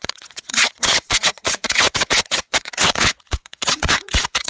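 Clear sticky tape being pulled off the roll and wound around an iPod: a quick, uneven run of short, loud ripping and crackling noises close to the microphone.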